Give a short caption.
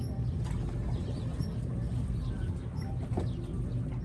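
Outdoor ambience by open water: a steady low hum under an even hiss, with scattered faint chirps and clicks.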